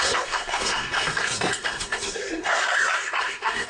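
A person laughing in short, choppy bursts.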